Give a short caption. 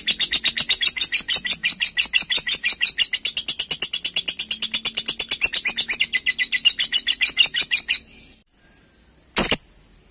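Masked lovebird calling in a long 'ngekek'.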